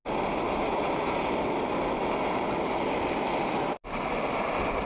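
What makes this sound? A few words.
wind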